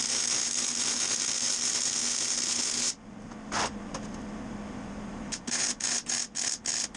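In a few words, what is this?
welding arc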